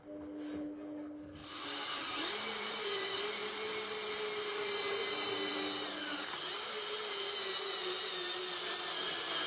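Cordless drill-driver running with a steady high whine as it drives a screw into a solid pine panel, starting about one and a half seconds in after a few faint clicks.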